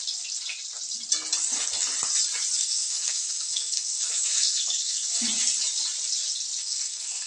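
Pieces of fish frying in hot oil in a kadai, a steady high sizzle with the oil spattering. There are a few knocks against the pan about one to two seconds in.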